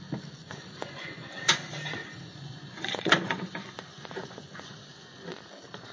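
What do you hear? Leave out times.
Small electric gear motor of a solar-powered wooden walking robot running with a low hum while its wooden linkage and gears click and knock against the plastic surface.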